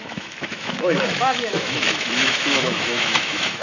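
Several people talking and exclaiming, with a steady hiss behind the voices.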